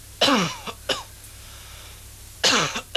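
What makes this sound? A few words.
cough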